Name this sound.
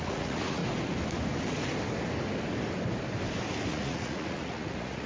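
ocean waves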